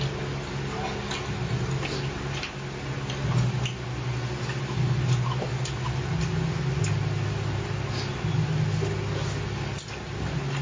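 Two people eating grilled chicken with their hands: chewing and mouth sounds, with many small clicks as fingers tear the meat, over a steady low hum.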